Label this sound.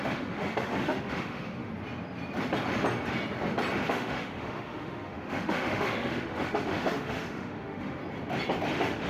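freight train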